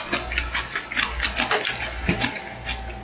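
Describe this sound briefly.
A person eating with chopsticks from a plastic takeout tray: close chewing and mouth noises, with irregular sharp clicks of the chopsticks against the plastic.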